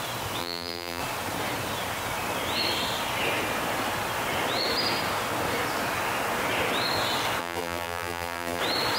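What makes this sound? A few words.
songbird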